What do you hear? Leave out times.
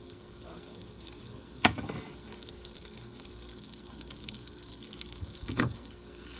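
Butter melting and sizzling in a hot ridged grill pan, a steady frying hiss, with occasional sharp knocks as the block of butter is moved about the pan.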